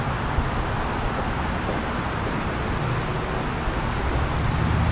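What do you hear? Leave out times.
Wind rumbling and buffeting on the camera microphone, steady and low.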